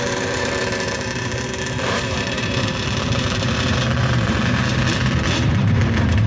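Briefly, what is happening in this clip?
Drag vehicle engine running at a fairly steady idle, with a few sharp clicks.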